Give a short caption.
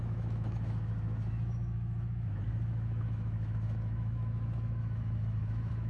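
Diesel engine of a small crawler bulldozer running steadily as it pushes a blade of loose soil, an even deep drone that holds through the whole stretch.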